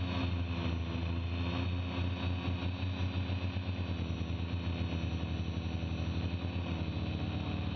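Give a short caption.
Loud, steady buzz of a DJI F450 quadcopter's four brushless motors and propellers, heard from a camera on the craft itself, its pitch wavering slightly as the throttle changes.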